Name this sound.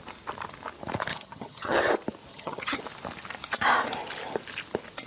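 eating noodles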